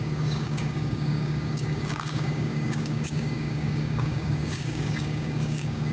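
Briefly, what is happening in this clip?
A machine's engine running steadily with a low, even hum, with a few light knocks and clanks of metal over it.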